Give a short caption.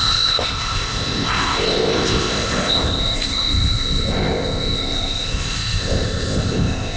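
Eachine E129 micro RC helicopter flying, its motor and rotor giving a steady high-pitched whine.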